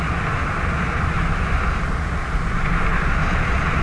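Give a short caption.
Wind rushing over the microphone of a camera carried by a paraglider in flight.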